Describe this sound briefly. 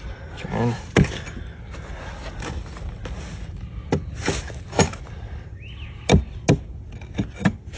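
An axe striking a log at irregular intervals, chopping off the bark, as sharp knocks with scraping and rustling between.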